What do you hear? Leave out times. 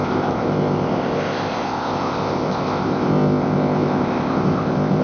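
City road traffic.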